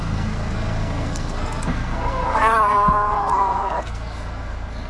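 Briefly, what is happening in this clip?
Black-and-white kitten crying out in loud, distressed meows as it protests at being held down and wiped. There are about five wavering cries that fall in pitch.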